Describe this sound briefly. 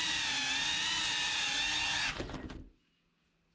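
FPV drone's brushless motors whining, the pitch wavering slightly with throttle.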